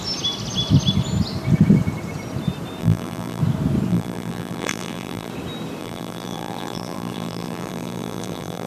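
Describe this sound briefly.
Outdoor ambience of birds chirping and calling in short phrases, over a steady background hiss.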